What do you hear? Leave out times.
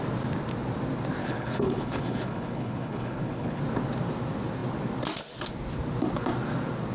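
Pneumatic brad nailer shooting brads into western red cedar boards: a series of sharp shots at irregular intervals, some in quick pairs.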